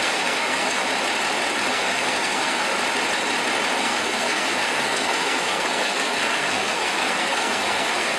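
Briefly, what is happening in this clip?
A continuous-motion form-fill-seal packaging machine for microwave popcorn bags running at speed: a steady, dense mechanical whir with no distinct beat.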